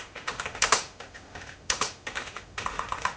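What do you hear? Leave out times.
Computer keyboard typing.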